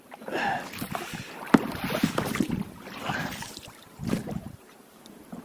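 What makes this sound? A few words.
boat handling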